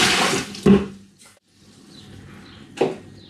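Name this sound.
water tap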